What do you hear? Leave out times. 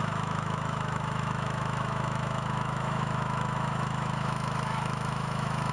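Unmodified riding lawn tractor with hydrostatic transmission, its small engine running steadily.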